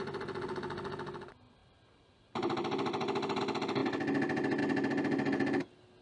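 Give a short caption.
Rapid machine-gun fire from the Aston Martin DB5's twin rotary mini-guns hidden behind its headlamps.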